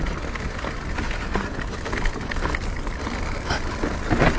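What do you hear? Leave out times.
Electric mountain bike riding a rough trail: a continuous rumble of tyres and wind buffeting the microphone, with irregular knocks and rattles from the bike over the ground.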